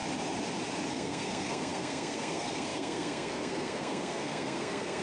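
Rushing water of a waterfall and cascading stream tumbling over rocks: a steady, unbroken rush, heaviest in the low and middle pitches.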